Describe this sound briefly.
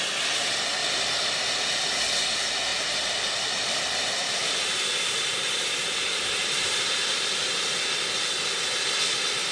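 GWR Castle-class steam locomotive 7029 Clun Castle standing with steam escaping in a loud, steady hiss, with faint steady tones over the rush.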